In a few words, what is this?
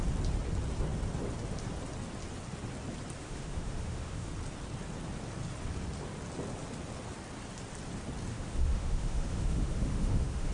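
thunderstorm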